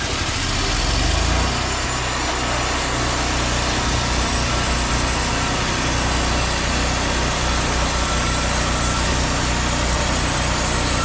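Wood-Mizer LT50 portable sawmill running, its engine coming up in level over the first second or so and then running steadily with a low hum under a loud hiss.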